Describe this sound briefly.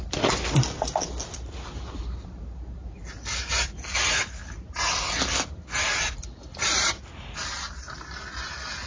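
Brake caliper and disc being cleaned: irregular rubbing strokes of a cloth wiping the caliper.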